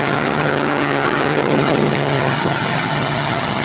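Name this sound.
freight train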